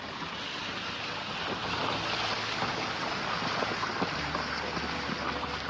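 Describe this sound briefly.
Car driving slowly through water flowing across the road: tyres hissing and splashing, with scattered small splashes and clicks over the low hum of the engine.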